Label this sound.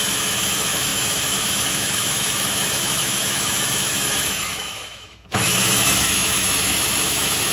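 blender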